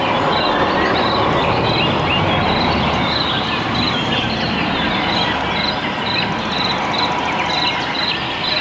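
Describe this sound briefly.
Morning outdoor ambience of many birds chirping.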